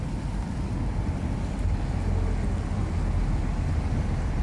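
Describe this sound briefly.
Steady rain on a wet street.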